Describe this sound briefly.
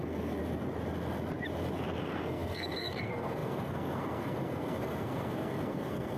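Wind rushing over the microphone of a moving motorcycle, with its engine running steadily underneath at a constant speed.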